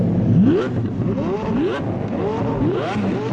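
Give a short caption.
Supercar engines (McLaren 675LT, Lamborghini Aventador, Ferrari 458 Speciale Aperta) revved hard at standstill in quick repeated blips, the rising and falling revs often overlapping, with sharp cracks from the exhausts between revs.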